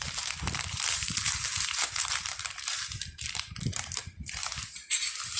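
Plastic wrapper of crushed Skyflakes crackers crinkling as the crumbs are shaken out into a mixing bowl, a run of small irregular crackles.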